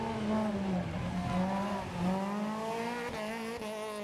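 Rally car engine revving hard on the stage, its note climbing and dropping back a couple of times, then holding high near the end.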